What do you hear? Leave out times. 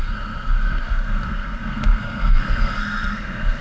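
Wind rumbling on a helmet-mounted camera microphone while a lineman works on a wooden pole on climbing gaffs.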